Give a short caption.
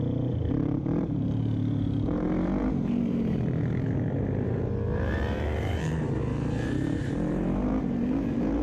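Quad bike (ATV) engine heard from on board while riding on the road, revving up and falling back as the rider shifts through the gears. The pitch climbs sharply several times and holds steady in between.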